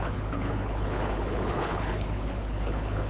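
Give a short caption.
Wind buffeting the microphone over choppy open sea, with waves splashing and rushing water. It is a steady, even noise with a heavy low rumble throughout.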